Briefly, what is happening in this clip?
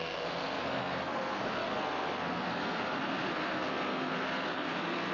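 Street traffic noise from passing cars, a steady rushing roar.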